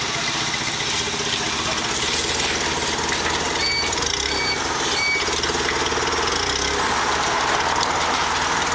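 Propane-powered Komatsu forklift engine running steadily while it works a pallet into a shipping container. Three short high beeps sound about midway.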